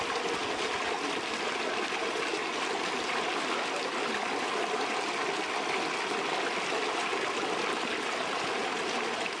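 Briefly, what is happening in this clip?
Steady rushing of running water, even and unbroken throughout.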